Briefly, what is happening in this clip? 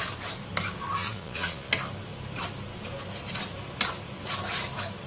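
Metal spatula stirring and scraping a thick mixture of khoya and desiccated coconut around a steel kadhai as it is roasted.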